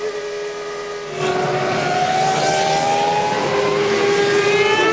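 Formula One V10 engines at high revs. First comes the steady, high-pitched note heard onboard the Williams-BMW. About 1.4 s in a louder engine note takes over and rises slowly in pitch as the cars accelerate.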